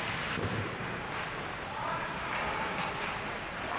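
Ice hockey game sounds in a rink: a steady noisy haze of play on the ice and voices, with a short knock about half a second in.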